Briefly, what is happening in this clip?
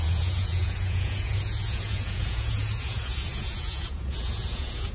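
Aerosol can of spray adhesive hissing in long sprays, broken by a few brief pauses, as glue is laid onto headliner fabric.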